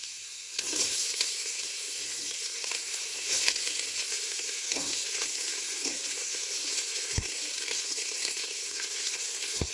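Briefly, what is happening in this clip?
Garlic, ginger and chopped onion sizzling in hot oil in a stainless steel pot.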